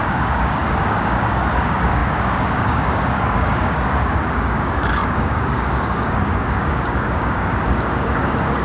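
Steady outdoor background noise, a constant hiss of distant traffic, with low wind rumble on the microphone and a few faint short bird calls.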